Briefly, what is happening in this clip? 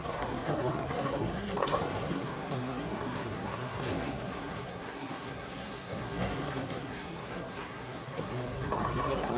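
Bowling-centre din.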